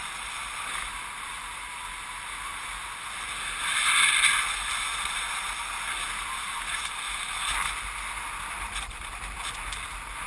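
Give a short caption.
Airflow rushing over the camera in paraglider flight.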